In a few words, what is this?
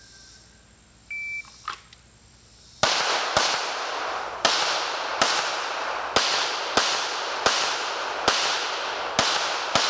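pistol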